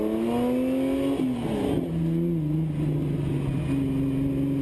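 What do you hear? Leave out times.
1959 Lotus Seven's engine driving on the road.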